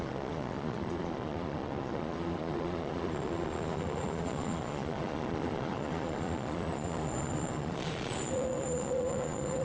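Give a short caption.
Steady rumble of road traffic.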